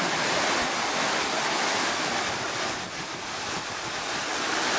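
Steady rush of water pouring down a water-park slide and churning into the pool below, an even loud noise that dips briefly about three seconds in.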